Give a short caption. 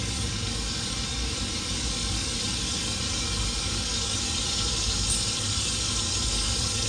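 Steady outdoor background noise.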